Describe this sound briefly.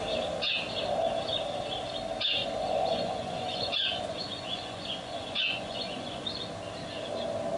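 Male house sparrow chirping over and over.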